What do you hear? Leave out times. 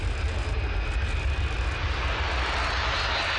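Boeing C-17A Globemaster's four Pratt & Whitney F117 turbofans on landing: a low rumble at touchdown.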